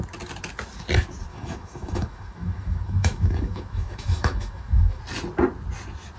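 Hands rustling and handling paper and packaging, with about five sharp clicks or taps among the rustles.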